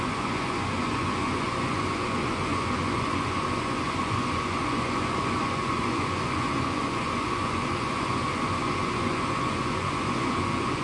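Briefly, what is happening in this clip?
Trane CVHF centrifugal chiller compressor running steadily at part load, inlet guide vanes about 30% open, a steady high whine over a broad machine noise with no pulsing.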